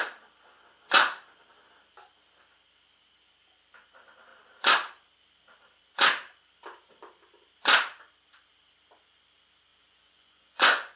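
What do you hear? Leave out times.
Proto Matrix Rail 2011 paintball marker with a 360 QEV firing reballs on compressed air, one shot at a time.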